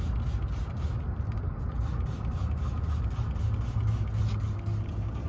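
Hand trigger sprayer squirting foaming engine degreaser onto the engine bay, over a steady low rumble.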